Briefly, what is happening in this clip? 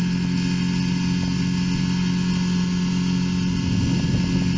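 Engine of an open-frame ultralight aircraft running at a steady cruise drone in flight.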